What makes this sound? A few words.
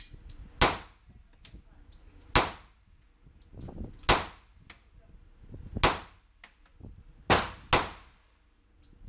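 pistol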